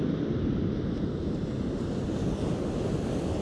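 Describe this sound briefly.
Steady wash of breaking ocean surf mixed with wind rumbling on the microphone, an even low noise with no distinct events.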